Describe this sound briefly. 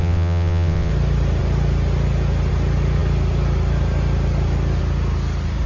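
2013 Buick LaCrosse's 2.4 L four-cylinder engine idling steadily, heard from near the exhaust outlet.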